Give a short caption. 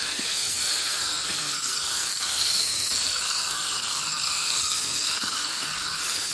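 Aerosol spray paint can hissing in long, steady sprays.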